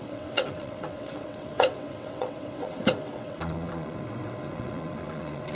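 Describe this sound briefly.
Scattered sharp clicks and knocks of hands working among cables and metal hardware in a radio equipment rack.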